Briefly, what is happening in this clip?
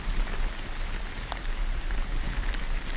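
White cotton gloves rubbed together close to the microphone, a dense, crackling rustle that swells and fades unevenly, with scattered sharper crackles.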